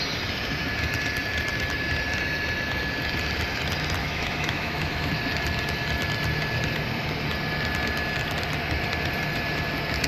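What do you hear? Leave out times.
HO-scale model covered hopper cars rolling past on track, a steady rumble and clatter of their wheels on the rails, with a faint thin high tone that comes and goes.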